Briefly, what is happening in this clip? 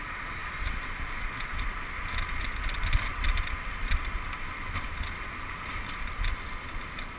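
Bicycle ridden along a leaf-covered dirt trail: an uneven rumble of tyres and bumps through the mount, with a steady hiss and a couple of sharp rattles or knocks.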